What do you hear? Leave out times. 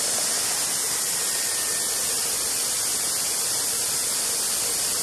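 Turbocharger-based DIY gas turbine running at speed.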